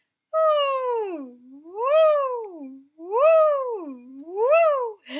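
A woman's voice sliding on a sung "ooh", swooping down and up four times in a zigzag, high-low-high-low, ending in a quick wavering. It is a vocal-exploration exercise tracing the zigzag line drawn on a pitch card.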